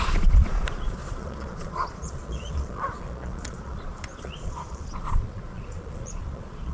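A few footsteps at the start, then scattered bird calls: several short, mid-pitched calls and many brief high chirps.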